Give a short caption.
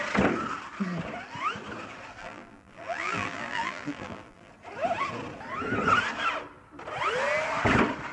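Radio-controlled monster truck's motor whining up and down in repeated bursts of throttle, with dull thuds as the truck lands and bounces on the dirt.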